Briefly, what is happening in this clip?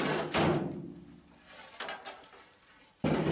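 Rough-sawn wooden boards handled and stacked onto a utility trailer, with irregular knocks and clatter of wood on wood.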